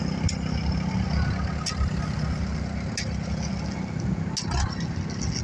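Tractor's diesel engine running steadily at low revs, with sharp short knocks about every second and a half.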